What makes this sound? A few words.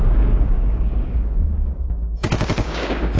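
machine gun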